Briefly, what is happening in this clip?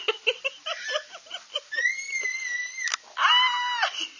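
Baby babbling and squealing: a quick string of short "ah" sounds.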